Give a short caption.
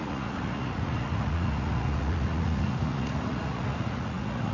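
Steady outdoor background noise with a faint steady hum.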